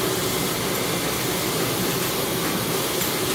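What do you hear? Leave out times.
Large-format inkjet printer running: a steady whirring noise from its fans and moving print-head carriage, with no distinct rhythm.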